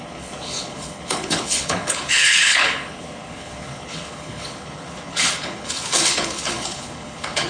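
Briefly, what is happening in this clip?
Clicks and knocks of controls being worked on an anaesthetic machine and a wall-mounted suction regulator.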